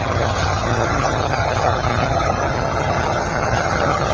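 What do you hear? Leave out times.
Massey Ferguson 385 tractor's four-cylinder diesel engine running hard under heavy load, pulling a heavily loaded trolley.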